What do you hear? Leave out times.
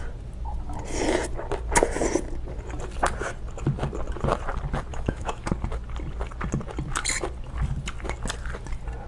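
Close-up eating sounds of braised kimchi with pork and rice.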